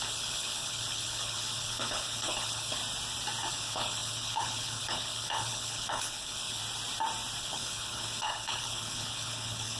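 Plastic spatula tapping and scraping grated carrot out of a ceramic bowl into a frying pan: irregular sharp taps starting about one and a half seconds in, over a steady hiss.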